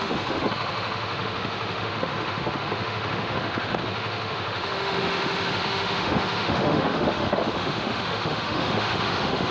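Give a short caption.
Engine of a Farsund sloop running steadily under way, on a test run after thirty years laid up ashore, with water splashing along the hull at times.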